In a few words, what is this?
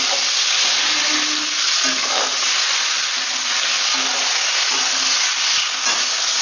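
frying food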